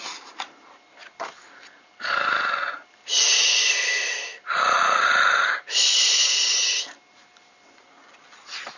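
A person imitating snoring: four drawn-out, hissing snore sounds, a shorter one and then three longer ones, in the middle of the stretch. Faint rustles of picture-book pages being turned come before and after them.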